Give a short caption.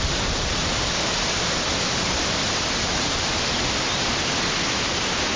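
The Marmore Falls, a man-made waterfall, pouring with a steady, loud rush of water that never lets up.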